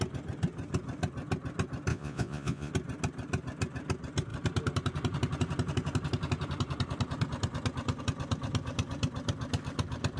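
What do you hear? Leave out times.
A small boat engine running steadily with a fast, even chugging beat.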